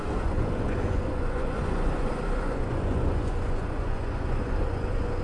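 Motorcycle on the move, with steady wind rush on the rider's microphone and a faint steady hum.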